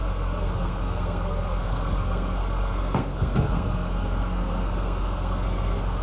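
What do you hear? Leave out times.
KAMAZ truck's diesel engine running steadily at a constant speed, with a few brief clicks or knocks over it.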